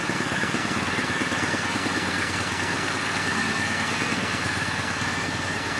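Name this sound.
motorcycle engine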